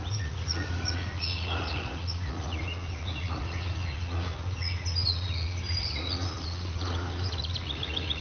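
Wild birdsong: many short chirps and trills scattered through, with a quick evenly repeated trill near the end, over a steady low hum.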